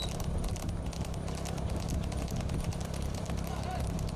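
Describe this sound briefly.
Hoofbeats of several horses trotting fast on asphalt, pulling light two-wheeled racing carts, over a steady low engine rumble from the motor vehicle running alongside.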